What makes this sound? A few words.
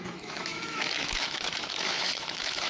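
chip bag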